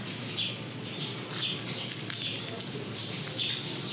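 Crisp, crackly crunching of deep-fried crispy pata (pork knuckle) skin being chewed and pulled apart, a short crunch repeating every third to half second.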